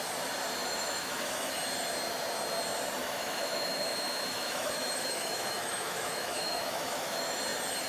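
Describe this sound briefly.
Bissell Pet Hair Eraser corded handheld vacuum running steadily as it is worked over a carpet: an even rush of air with a thin high motor whine on top.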